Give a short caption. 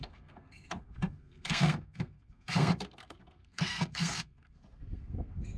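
Yellow DeWalt cordless impact driver run in several short bursts, backing out the screws of a magnetic cabinet-door catch, with small clicks and handling knocks in between.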